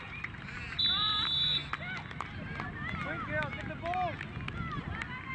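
Referee's whistle blown once in a short, steady blast about a second in, the loudest sound here, over players' voices shouting and calling across the pitch.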